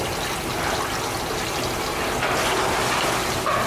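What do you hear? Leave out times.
Wastewater gurgling and trickling into a sewage ejector basin.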